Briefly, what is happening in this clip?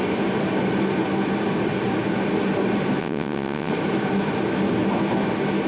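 Electric passenger train running, heard inside the driver's cab: a steady rumble of wheels on rail with a constant hum.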